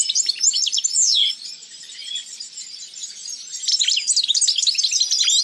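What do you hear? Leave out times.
A chorus of many small caged songbirds chirping and singing at once, with fast overlapping twitters and trills.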